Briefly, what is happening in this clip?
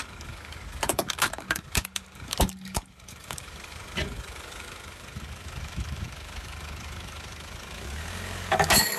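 Car tyre slowly rolling over and crushing objects on concrete, with a series of sharp cracks and snaps of breaking plastic over a steady engine hum.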